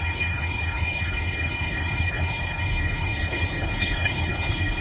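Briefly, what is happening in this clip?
Railroad crossing bell ringing steadily as two CP diesel locomotives approach.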